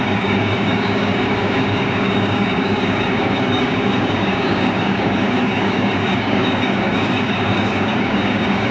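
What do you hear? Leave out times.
Subway tunnel hermetic gate, a massive steel blast-and-flood door, being driven shut by its electromechanical drive: steady mechanical running noise with a thin, high whine over it.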